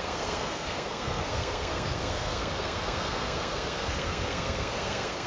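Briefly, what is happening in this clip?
Steady rushing of wind on the microphone, mixed with the distant running sound of a single Meitetsu Mo750 electric railcar travelling along the track.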